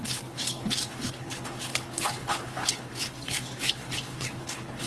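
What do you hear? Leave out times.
Wooden fish scaler scraping the large scales off a parrotfish: rapid, rasping back-and-forth strokes in quick runs, with scales flicking off.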